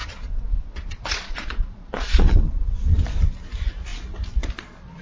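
Irregular clatter and knocks of metal fittings and boxes being handled and set down on a pile, heaviest about two seconds in, over a low rumble.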